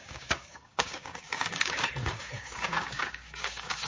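Plastic sticker sheets and their wrapping crinkling and rustling as they are handled and pulled apart, with a few sharp clicks in the first second, then dense crackling to the end.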